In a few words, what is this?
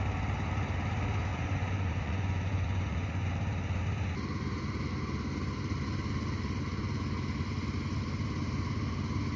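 golf cart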